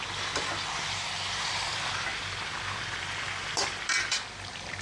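Marinated chicken pieces sizzling steadily in hot oil in a kadhai on high flame as they begin to release their juices, with a few sharp clicks of a spatula against the pan about four seconds in.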